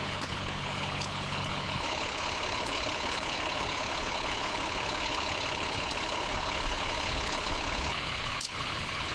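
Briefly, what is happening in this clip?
Heavy engine running steadily, with a held whine over a low hum and sharp pops or clicks now and then.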